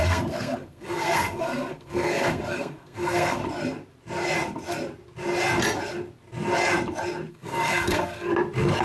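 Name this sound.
spokeshave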